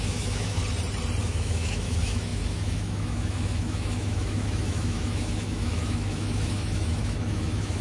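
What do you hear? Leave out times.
Dual-head laser cutting machine running as it cuts mirror-gold acrylic sheet: a steady low hum under an even, airy hiss.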